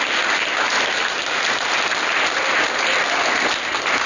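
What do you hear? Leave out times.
Audience applauding a graduate, many hands clapping together.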